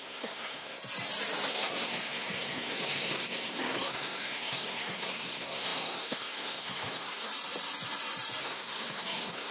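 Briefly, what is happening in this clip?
Brazing torch flame hissing steadily while copper refrigerant line is brazed onto a scroll compressor's suction and discharge stubs.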